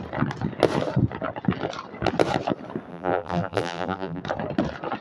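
Many fireworks and firecrackers going off at once: a dense, irregular run of bangs and pops, several a second.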